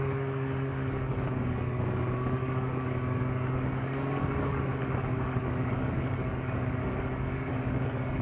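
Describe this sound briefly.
Snowmobile engine running at a steady, moderate speed.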